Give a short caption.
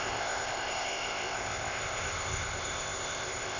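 Cordless drill spinning a rubber eraser wheel against car paint, a steady high whine over a rubbing hiss as the wheel scrubs old emblem adhesive off the tailgate.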